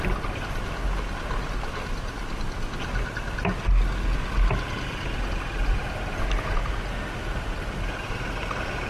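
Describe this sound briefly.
Motorcycle engine running steadily while riding, with wind rumbling on the microphone.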